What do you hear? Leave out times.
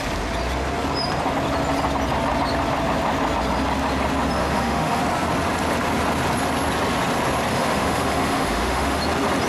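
Crawler bulldozer at work: a diesel engine running under load with steel tracks clanking and squealing.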